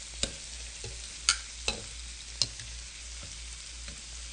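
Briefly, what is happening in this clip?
Shrimp sizzling in a hot wok as they are turned over with tongs.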